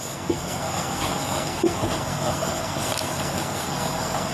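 Marker pen writing on a whiteboard: scratching strokes with a few short squeaks and a sharp tick about three seconds in, over a steady background hiss.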